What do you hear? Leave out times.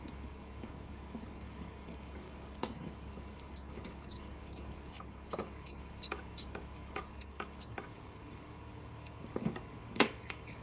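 A precision screwdriver driving small screws into a 3D-printed plastic axle frame: scattered light ticks and clicks.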